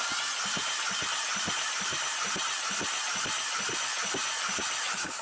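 Mercedes-Benz M270 1.6-litre four-cylinder petrol engine cranked over by its starter without firing, for a compression test on cylinder three, which reads 15 kgf/cm². It turns at a steady speed with regular pulses about four a second, then stops sharply near the end.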